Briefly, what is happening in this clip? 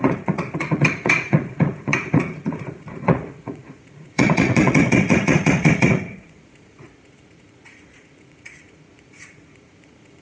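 Metal fork and spoon clinking and scraping against a ceramic bowl while herb butter is stirred and scraped off the utensils. It comes in several bursts of quick tapping with quiet gaps between.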